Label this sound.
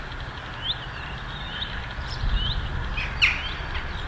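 bird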